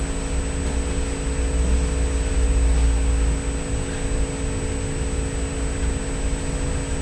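Room background noise: a low rumble that swells between about one and a half and three and a half seconds in and then eases, over a steady hum.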